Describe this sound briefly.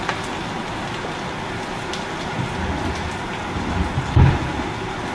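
Garlic cloves and red onion frying in oil in a pot on a gas stove, a steady sizzle.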